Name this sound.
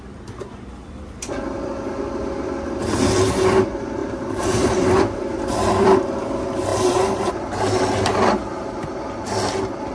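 scraping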